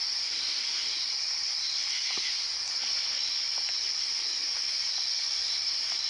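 A steady, high-pitched chorus of crickets and other night insects, with a couple of faint clicks.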